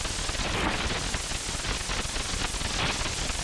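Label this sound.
audio distortion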